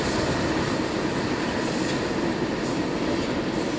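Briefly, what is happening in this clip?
CSX double-stack intermodal freight train's container cars rolling past on the rails, a steady noise of steel wheels on track that eases a little as the last cars go by.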